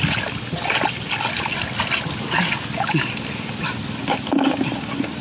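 Hands splashing and groping in shallow muddy water, with many small splashes and drips. About four and a half seconds in comes a louder splash as a basket of caught fish and water is tipped into a plastic bucket.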